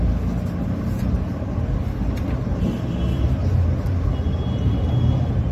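Steady low background rumble with no speech, with a few faint short high tones near the middle and one or two faint clicks.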